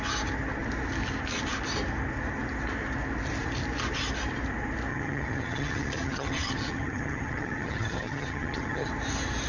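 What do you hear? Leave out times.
Chef's knife sawing through a smoked turkey breast on a wooden cutting board: irregular soft rasping strokes, with the blade now and then scraping the board, over a steady room hum.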